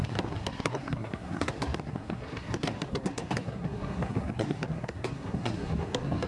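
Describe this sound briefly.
Fireworks display: aerial shells bursting in a dense run of bangs and crackling over a low rumble.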